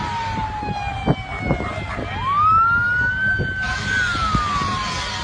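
Emergency vehicle siren wailing slowly: falling in pitch, rising again about two seconds in, holding, then falling once more, over a steady low rumble, with a sharp knock about a second in.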